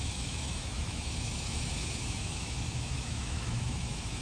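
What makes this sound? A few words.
ambient hiss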